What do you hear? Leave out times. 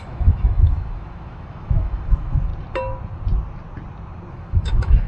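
Cookware clinking during camp cooking.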